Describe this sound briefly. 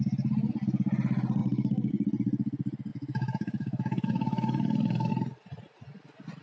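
A motorcycle engine running close by.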